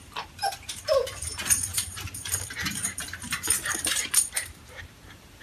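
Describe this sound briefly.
Small dog coming down a spiral staircase with wooden treads.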